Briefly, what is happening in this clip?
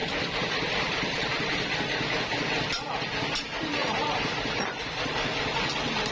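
Band sawmill machinery running steadily, with a few sharp metal knocks as the log clamps are set against a teak log on the carriage.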